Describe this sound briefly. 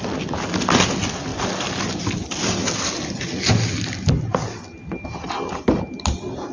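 The tape security seal on a cardboard box being slit and torn open with a key, with scraping, crinkling and knocks as the box is handled.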